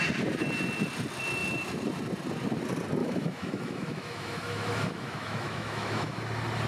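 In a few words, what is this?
locomotive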